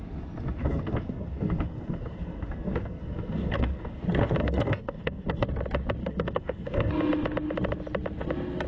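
Low rumble and buffeting of a bicycle ride, with a run of rapid clicks and rattles in the middle and a steady hum near the end that steps up once in pitch.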